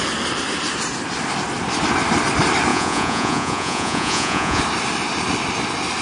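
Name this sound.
firework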